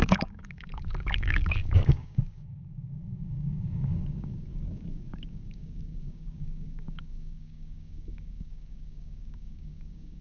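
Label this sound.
water splash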